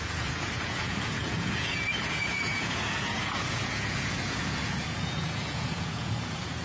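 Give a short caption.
Outdoor street sound: a steady rumble and hiss of road traffic, with no distinct single event.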